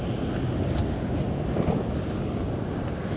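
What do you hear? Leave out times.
Steady wind rumbling on the microphone over the wash of ocean surf breaking on a rock ledge.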